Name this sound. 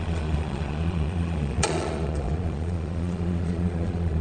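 motorcycle engine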